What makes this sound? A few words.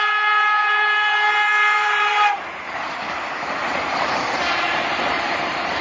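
train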